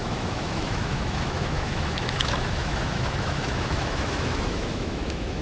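River current rushing over a low concrete weir: a steady wash of falling water.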